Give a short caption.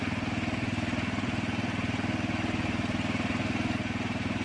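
Engine of an orchard aerial work platform running steadily at a constant speed.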